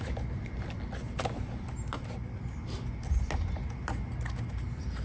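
Hands stretching and working a soapy Grip Puppies foam cover onto a motorcycle handlebar grip: a handful of sharp, short clicks and snaps, the loudest about one and a half seconds in, over a low steady rumble.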